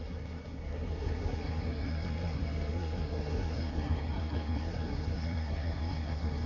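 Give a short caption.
EMD SD38-2 locomotive's 16-cylinder 645 diesel engine running with a steady low drone as the locomotive pulls past.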